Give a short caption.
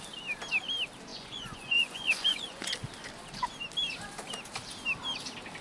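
Chickens calling faintly: a steady run of short, high peeping calls.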